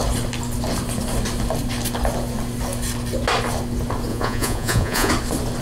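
Scattered footsteps and small knocks of people moving about on a hard floor, the sharpest about three and a half seconds in, over a steady low electrical hum.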